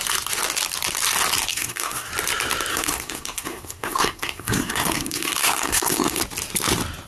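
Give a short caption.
Foil Yu-Gi-Oh! booster pack wrapper crinkling and tearing as it is opened.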